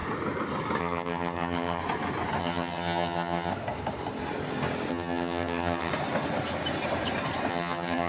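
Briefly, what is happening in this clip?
Shantui crawler bulldozer's diesel engine running steadily under load.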